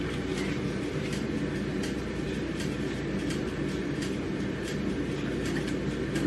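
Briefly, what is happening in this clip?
Steady low mechanical hum from a kitchen appliance, with a sharp click as a refrigerator's top freezer door is pulled open and a few lighter clicks and knocks after.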